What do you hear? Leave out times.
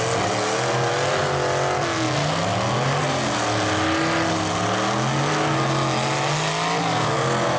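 Several demolition derby cars' engines revving up and down at once, their pitches rising and falling over and across each other as the full-size cars push and ram in the arena. A steady crowd din runs underneath.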